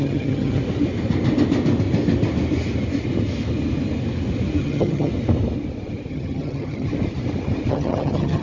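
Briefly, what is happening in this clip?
A DB Cargo Italia E191 electric locomotive approaches and runs through.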